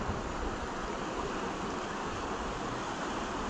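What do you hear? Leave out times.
Steady rush of running water.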